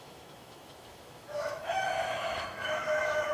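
A rooster crowing once: a single long call of about two and a half seconds that starts about a second in, rises slightly and then sags in pitch.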